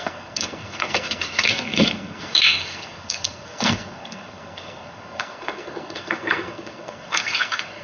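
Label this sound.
pill bottle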